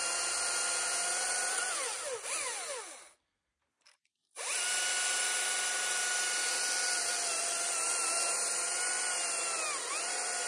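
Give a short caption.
Top-handle chainsaw running at full speed while cutting into a log, its whine dipping and wavering in pitch as the chain bites into the wood.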